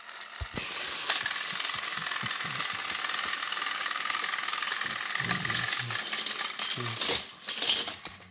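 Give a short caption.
Battery-powered Thomas & Friends toy engines running on plastic track, their small motors whirring and wheels rattling.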